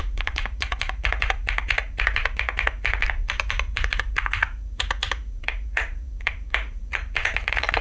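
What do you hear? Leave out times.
Typing on a Leobog Hi75 mechanical keyboard with a PC plate and full foam, fitted with MMD Princess V4 linear switches (45 g) and XDA-profile PBT keycaps.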